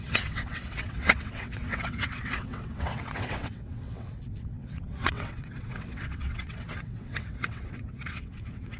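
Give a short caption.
Hands assembling a 3D puzzle: irregular clicks, snaps and scrapes as the pieces are handled and fitted together.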